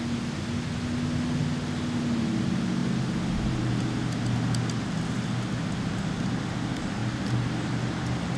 Hicks Rd, Marietta, GA, USA - Windy Spring Day At Milford Park
A windy day at Milford Park off of Hicks Road. There was hardly anyone there, so the majority of the sounds come from the wind in the trees and human activity from the surrounding area. Birds can also be heard. This is an intact section of the full recording, which suffered from microphone overload due to strong wind gusts. This audio was captured from the top of the car.
[Tascam Dr-100mkiii & Primo EM-272 omni mics]
25 April, ~16:00